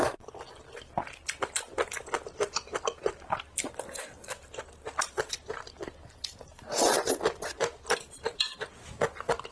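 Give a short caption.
Close-up eating sounds: slurping wide starch noodles out of hot and sour broth and chewing them, with many short wet clicks and a few longer, louder slurps.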